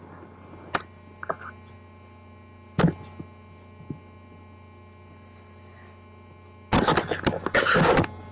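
Steady electrical hum with a faint buzz, broken by two sharp clicks about one and three seconds in. Near the end comes a second and a half of loud rustling and bumping, the camera being handled.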